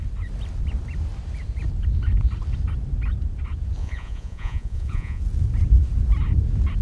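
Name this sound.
animal calls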